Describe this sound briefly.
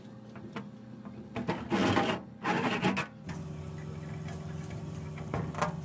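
Stick-welding arc crackling in several separate bursts, with metal clinks and knocks from steel parts being handled in between.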